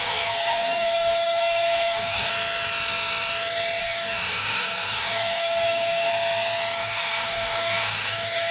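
Blade 300 CFX electric RC helicopter hovering: the steady high whine of its motor and drivetrain over the whir of the rotor blades, held at one constant pitch.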